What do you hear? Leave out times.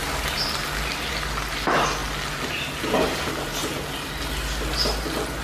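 Chilli-tomato sauce sizzling steadily in a nonstick kadai after a splash of water is added, being stirred with a spatula.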